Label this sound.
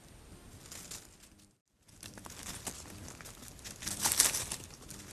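leaf rustling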